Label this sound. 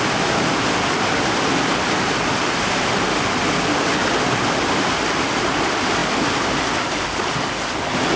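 water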